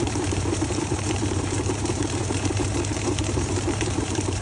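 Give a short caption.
GE Profile top-load washing machine running a load of towels: a steady motor hum under the hiss and splash of water spraying into the tub.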